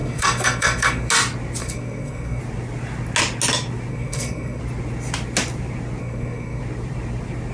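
Scattered light clicks and taps from paintbrushes being handled and set against a plastic plate palette: a quick run of them about a second in, a couple more in the middle, and a few more later, over a steady low hum.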